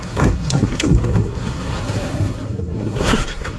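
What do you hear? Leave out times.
Knocks and splashes from a kayak on the water, three of them sharp, against a steady low rumble of wind on the microphone.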